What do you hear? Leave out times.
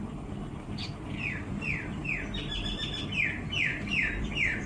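A bird chirping.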